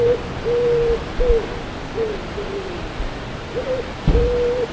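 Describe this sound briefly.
Owls hooting, many short hoots in series with a few pauses, over a steady wind hiss.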